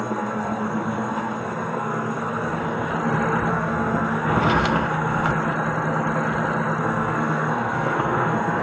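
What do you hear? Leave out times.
Heavy truck's diesel engine running steadily while driving.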